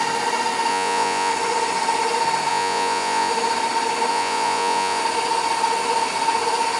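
KitchenAid stand mixer running steadily with its flat beater paddle in thin cupcake batter, an even motor whine that holds one pitch throughout.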